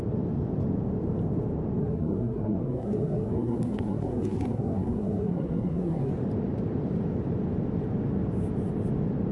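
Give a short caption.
Jet airliner cabin noise in cruise, heard inside the cabin.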